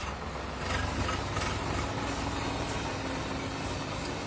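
Swaraj 855 FE tractor's three-cylinder diesel engine idling steadily, a little louder from about a second in.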